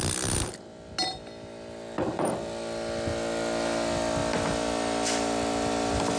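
Pneumatic air hammer with a rock-crushing bit pounding ore in a steel pipe mortar, cutting off abruptly under half a second in. After that come a few scattered knocks and clanks of rock and steel as the mortar is handled, over a steady hum.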